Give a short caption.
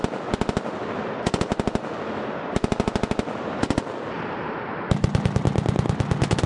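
Automatic fire from belt-fed machine guns.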